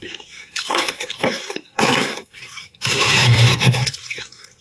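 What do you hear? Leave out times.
Thick freezer frost crunching as it is scraped loose and broken into chunks. There are many short crunches.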